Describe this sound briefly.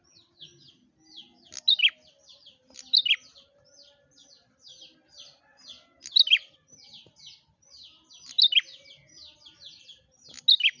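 Prenjak (prinia) singing: a fast, steady run of short, high chipping notes.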